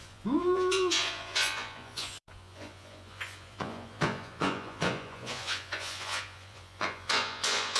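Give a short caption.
Hammer blows on steel.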